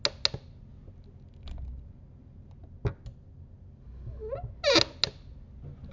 Sound effects > Objects / House appliances
Squeaky chair 1 - Dji-mic3
Subject : My squeaky office chair before applying some WD-40 (it fixed it a charm). Date YMD : 2025 October 21 Location : Indoor. Hardware : Dji-Mic3 internal recording. Weather : Processing : Trimmed and normalised in Audacity.
chair, Dji, grincing, metal, mic3, office-chair, Omni, squeak, squeaky, squeeky